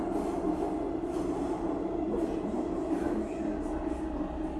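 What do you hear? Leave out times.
Subway train running over the rails in a tunnel.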